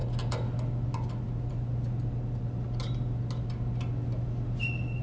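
Steel snap ring being worked into its groove on a pump shaft with snap-ring pliers: scattered light metallic clicks and ticks. Near the end comes a brief high steady tone that ends in one sharp click.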